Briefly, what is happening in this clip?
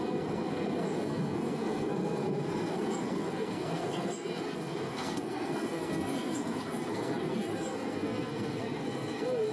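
Narrow-gauge Zillertalbahn train carriages running along the track, heard from aboard: a steady rumble and rattle of wheels on rails.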